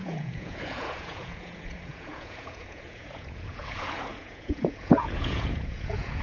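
Small waves lapping at the water's edge, swelling and easing, with a couple of short sharp knocks about four and a half seconds in.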